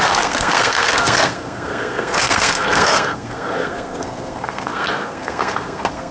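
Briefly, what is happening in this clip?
Aluminium foil wrapping being peeled open by hand, crinkling and rustling.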